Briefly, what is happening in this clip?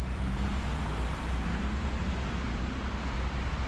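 Road traffic: a motor vehicle's engine running close by over a steady low rumble.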